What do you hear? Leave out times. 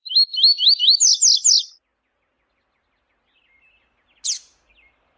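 Double-collared seedeater (coleiro) singing.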